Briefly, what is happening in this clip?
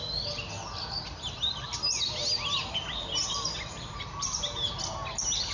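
Outdoor birdsong.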